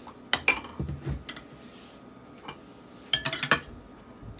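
Metal spoons clinking and scraping against bowls as green chutney and yogurt are spooned from a serving bowl into a glass bowl. A couple of sharp clinks come about half a second in, and a quick run of clinks follows around three seconds in.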